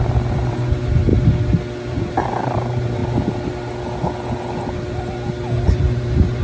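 Small dog growling low and rumbling, in surges about a second in and again near the end, over a steady low hum.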